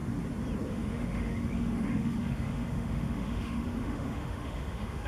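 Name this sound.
bird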